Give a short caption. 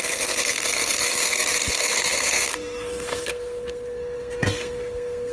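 MIG welding arc on steel channel.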